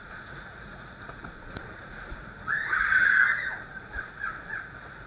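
A rider on a spinning fairground ride lets out a loud, high scream lasting about a second, roughly halfway through, over the ride's background noise.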